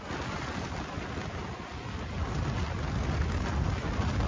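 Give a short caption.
Wind buffeting the microphone of a moving snowmobile: a continuous rushing roar with low rumbling gusts, the snowmobile's engine and track running underneath.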